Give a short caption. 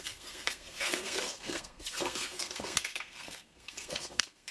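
Bubble wrap and plastic wrapping crinkling and rustling in irregular bursts as hands pull them off a taped cardboard box.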